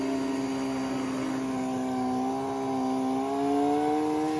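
Turbocharged Honda CBR1000RR Pro Street drag bike's inline-four engine held at high, steady revs during a burnout. The pitch rises slightly about three and a half seconds in.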